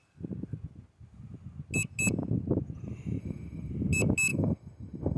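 Drone remote controller sounding its return-to-home alert: a high double beep repeating about every two seconds, four pairs in all, while the Hubsan Zino Mini Pro flies itself home.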